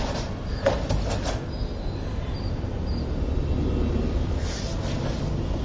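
Short sharp swishes and snaps of a cotton karate gi and bare feet on concrete as Hangetsu kata moves are made, the sharpest about half a second in and another with a high kick near the end, over a low steady rumble.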